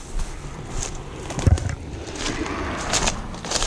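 Footsteps pushing through dry grass and brush, with irregular rustling and crackling of dry stems and a heavier thud of a footfall about one and a half seconds in.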